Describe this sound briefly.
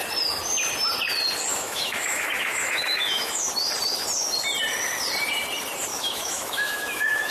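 Several woodland songbirds singing and calling over one another, a steady stream of overlapping chirps, whistles and short phrases.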